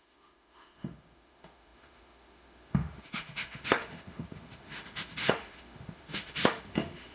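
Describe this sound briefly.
Apple being sliced with a knife on a wooden cutting board: a series of sharp knocks and taps.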